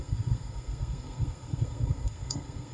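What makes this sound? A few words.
clicks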